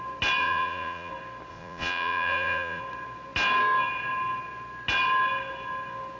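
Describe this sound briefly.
Church bell hand-rung in a small belfry.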